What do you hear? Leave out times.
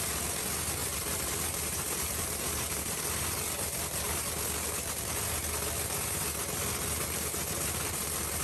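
Drag racing engine of a Pro 275 Camaro idling steadily.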